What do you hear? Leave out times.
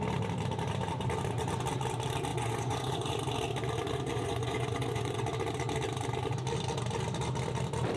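Twin-turbo LSX V8 of a drag-race Chevy Silverado running loud and steady.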